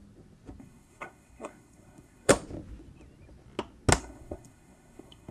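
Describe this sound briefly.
Watercolour half pans being pressed into a metal paint tin, clicking as they snap into place. Scattered light clicks and taps.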